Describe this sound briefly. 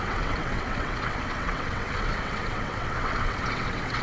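Steady wind and sea noise aboard a small wooden outrigger fishing boat.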